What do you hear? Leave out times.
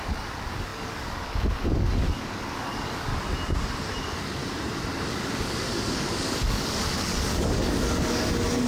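JR Central 313-series electric train accelerating, its traction motors whining steadily up in pitch over the rumble of wheels on rail, with a few low knocks early on.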